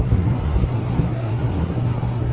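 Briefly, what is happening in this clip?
Steady low background rumble with no distinct events, the kind of hum that comes from nearby industrial machinery or wind on the microphone.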